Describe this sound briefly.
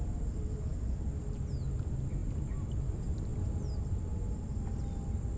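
Steady high-pitched insect chorus trilling without a break, over a low rumble, with a few faint clicks and short chirps.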